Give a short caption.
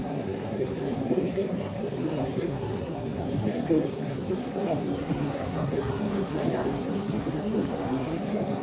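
Floodwater rushing in a continuous torrent through a street, with a crowd of onlookers talking over it.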